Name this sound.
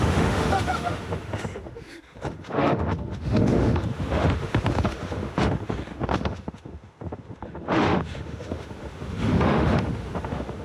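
wind noise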